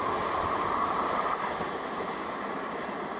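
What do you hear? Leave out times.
Passenger express train hauled by an electric locomotive passing at speed.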